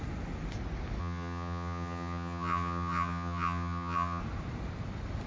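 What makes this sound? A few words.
crow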